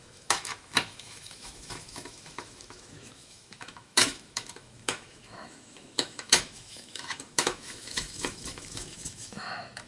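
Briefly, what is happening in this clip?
Mini Phillips screwdriver driving the small screws of a laptop's bottom cover back in: faint, irregular clicks and ticks of the bit and screws, with a few short stretches of soft scraping and handling.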